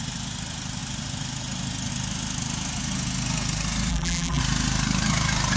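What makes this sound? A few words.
miniature locomotive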